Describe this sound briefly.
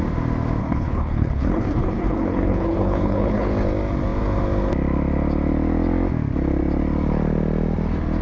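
Yamaha WR450 supermoto's single-cylinder four-stroke engine under way, its pitch rising and falling with the throttle, with wind rushing over a helmet-mounted microphone.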